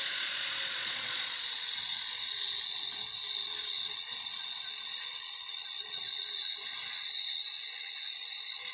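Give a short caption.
Angle grinder grinding a steel pipe, its motor whine wavering under load.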